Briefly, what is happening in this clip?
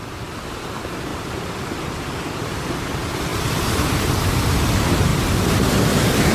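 Ocean waves crashing against rocks on a beach.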